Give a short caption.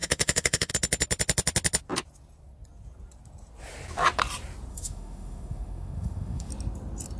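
Metal parts of an antique curling iron being handled and fitted together on a small steel anvil: scattered light clicks and clinks of metal on metal.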